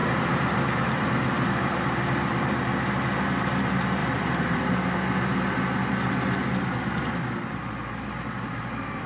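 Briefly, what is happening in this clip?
Komatsu crawler bulldozer's diesel engine running under load as the machine crawls across mud on its steel tracks.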